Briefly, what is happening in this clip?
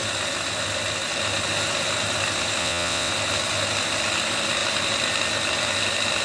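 Electric mini chopper's motor running steadily, pureeing apples with water.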